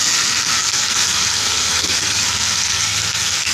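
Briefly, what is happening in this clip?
Marinated boneless chicken pieces sizzling steadily as they pan-fry in hot oil in a nonstick kadai.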